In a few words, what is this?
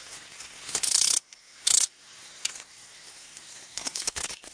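chisel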